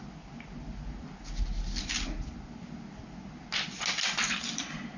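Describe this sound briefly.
Paper and plastic film from the screen protector kit being handled, rustling and crinkling in two short bursts.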